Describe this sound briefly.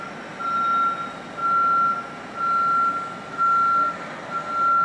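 Construction boom lift's motion alarm beeping.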